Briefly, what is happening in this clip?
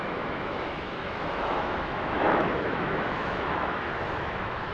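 Boeing 787-9's Rolls-Royce Trent 1000 turbofans during the landing rollout.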